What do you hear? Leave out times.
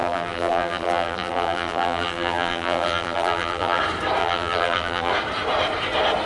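Tinplate model electric train running on its track: a steady rolling clatter that pulses in a regular rhythm.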